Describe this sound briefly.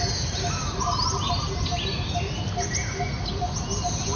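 Wild birds chirping and calling, many short whistled and gliding notes overlapping.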